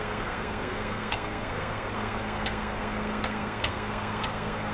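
About six light, irregularly spaced metal clicks as a dial indicator on a magnetic base is set and its plunger loaded against a wheel hub's face, over a steady low hum.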